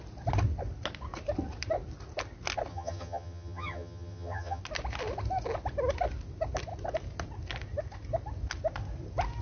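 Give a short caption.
Francolins pecking seed from a plastic container on a wooden stump.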